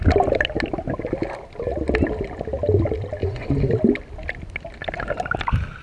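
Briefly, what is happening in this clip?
Water sloshing and gurgling around a camera as it dips below the surface, muffled by the camera housing.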